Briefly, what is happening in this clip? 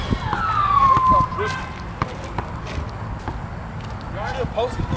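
Players' voices and shouts carrying across an outdoor basketball court, with sharp knocks of a basketball bouncing on asphalt.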